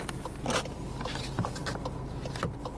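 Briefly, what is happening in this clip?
Clicks and knocks of a hand handling the camera and touching the rear-view mirror and interior trim inside a Volkswagen Polo GTI's cabin, over a steady low hum.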